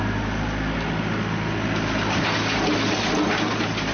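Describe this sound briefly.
Doosan DX55W wheeled mini excavator's diesel engine running steadily while its bucket scrapes and crunches through broken brick and concrete rubble.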